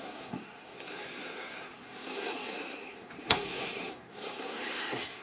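Rubbing and handling noises around a small galley refrigerator, with a sharp knock about three and a half seconds in as the fridge door is shut.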